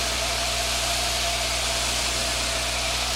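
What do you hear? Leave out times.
Piper PA-22/20-135 Pacer's 135 hp Lycoming O-290 four-cylinder engine and propeller running steadily on final approach, heard inside the cabin with a constant hiss of air noise.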